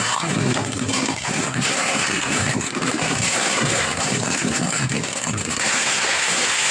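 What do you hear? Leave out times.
Kerala temple-festival fireworks (vedikkettu) going off in a dense, unbroken barrage of shell bursts and crackling bangs.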